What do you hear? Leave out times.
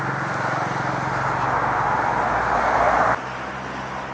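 A vehicle engine running steadily with a low hum under a rushing wash of noise. It grows louder.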